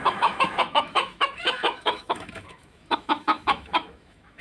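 Village chickens (ayam kampung) clucking in a quick series of short clucks. After a brief pause about three seconds in, a second run follows, and one more cluck comes near the end.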